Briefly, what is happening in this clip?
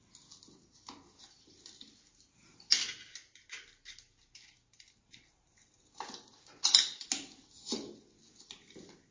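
Small irregular clicks, scrapes and rustles of a screwdriver turning terminal screws on a plastic wall socket and of the wires being handled.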